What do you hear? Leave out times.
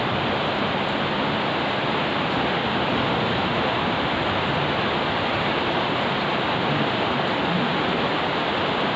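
Rain pouring down steadily onto garden plants and wet paving, an even, continuous hiss that neither builds nor eases.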